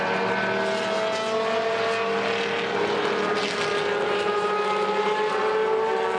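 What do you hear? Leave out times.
Engines of a pack of FIA GT1 racing cars running through a corner. Many overlapping engine notes rise and fall continuously as the cars brake and accelerate.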